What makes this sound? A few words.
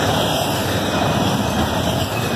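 freight train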